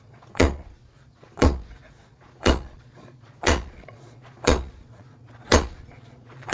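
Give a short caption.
Hand hammer striking red-hot iron, a pickaxe head being forged on a post anvil.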